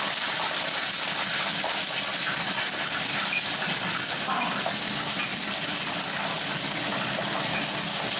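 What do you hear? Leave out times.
Pieces of food frying in hot oil in a frying pan, a steady loud sizzle.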